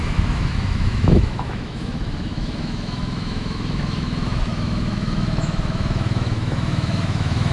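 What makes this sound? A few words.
motorcycle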